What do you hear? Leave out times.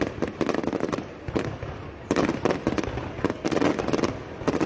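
Aerial fireworks bursting and crackling in a dense, nearly continuous stream of sharp pops and bangs.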